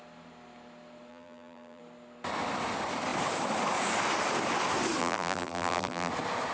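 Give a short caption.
Diesel multiple-unit trains: a departing unit's diesel engines run loud.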